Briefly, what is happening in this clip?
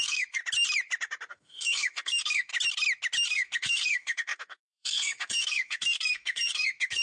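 Grey francolin (teetar) calls played as a lure.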